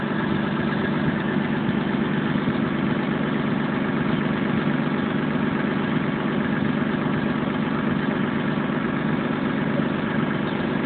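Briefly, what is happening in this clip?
Volvo 360 excavator's diesel engine idling steadily, heard from beneath the machine.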